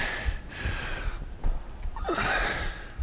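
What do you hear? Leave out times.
A man breathing hard from exertion.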